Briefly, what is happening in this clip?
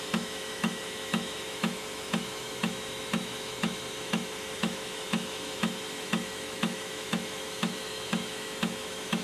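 Floppy disk drive formatting a disk.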